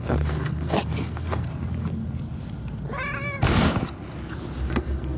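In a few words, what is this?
cat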